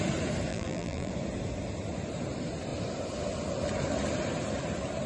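Ocean surf washing steadily onto a cobble beach: an even rushing noise.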